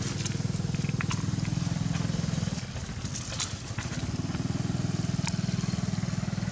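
A small engine running steadily, easing off for a moment about two and a half seconds in, with scattered light crackles of dry leaves.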